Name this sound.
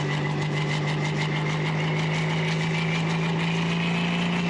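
tractor engine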